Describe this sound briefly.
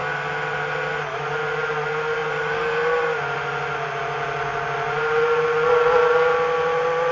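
Electric motors of a small multirotor drone whirring in flight.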